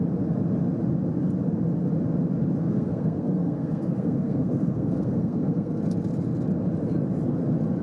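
Steady cabin noise inside an Airbus A330-200 in flight: an even rumble of the engines and rushing air with a faint steady hum, unbroken throughout.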